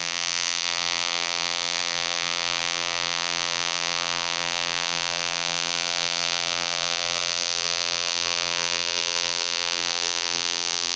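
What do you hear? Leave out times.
Steam locomotive hauling a train out of a tunnel.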